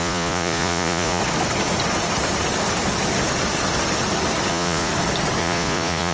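Shallow rocky stream running steadily over stones, heard right at the water's surface as a close, even rush of water.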